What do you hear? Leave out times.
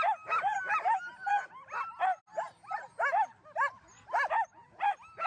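A team of Alaskan husky sled dogs barking, yelping and yipping almost without pause, harnessed and eager to run as they wait to be released at a race start.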